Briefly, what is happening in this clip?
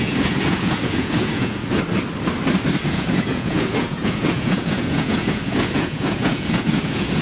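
Freight cars of a passing train rolling by at close range: a steady loud rumble of steel wheels on rail, with frequent clicks and clatter from the wheels and trucks.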